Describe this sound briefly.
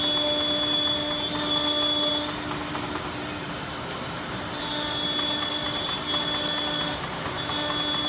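Four-head CNC router running on a wooden panel: a steady low machine hum throughout.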